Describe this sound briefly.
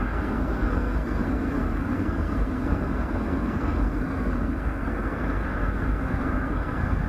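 Motorcycle cruising steadily at highway speed: a low engine and road drone under a constant rush of wind over the microphone.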